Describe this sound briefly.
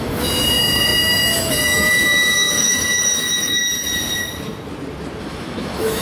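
Autorack freight cars rolling past close by, a steady rumble with clicks of steel wheels over the rail.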